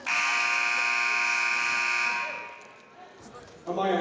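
Gym scoreboard buzzer sounding one steady, loud electric buzz for about two seconds, then fading out.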